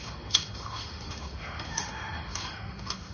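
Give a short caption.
A rooster crowing in the background.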